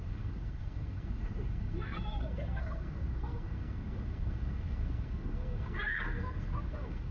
Berlin: Vermessungspunkt Friedel- / Pflügerstraße - Klangvermessung Kreuzkölln ::: 09.12.2010 ::: 16:05